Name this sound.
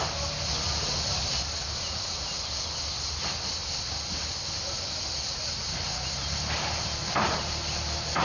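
truck engine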